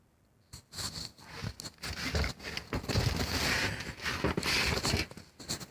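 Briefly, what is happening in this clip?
Irregular rustling and scraping with a few sharp knocks.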